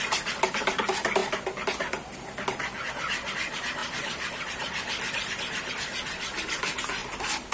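Wire whisk stirring in a plastic basin, dissolving chocolate milkshake powder into water, with a steady run of rapid scraping strokes against the bowl.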